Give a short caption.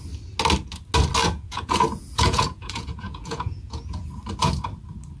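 Wire cutters snipping the wires off a wall outlet's push-in (backstab) connections.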